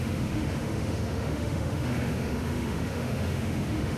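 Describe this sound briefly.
Formation of many Mudry CAP light aerobatic planes flying overhead, their propeller engines blending into one continuous drone.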